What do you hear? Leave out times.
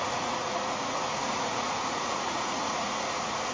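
Shopsmith combination woodworking machine running as a lathe, its motor and spindle giving a steady, unbroken whine.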